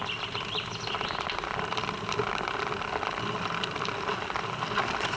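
Bicycle rolling along an asphalt path: steady tyre and road noise with irregular rattling clicks, the loudest about one and a half seconds in.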